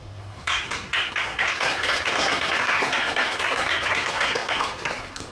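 An audience clapping: a couple of separate claps about half a second in, then a steady round of applause lasting about four seconds that fades away near the end. A steady low hum runs underneath.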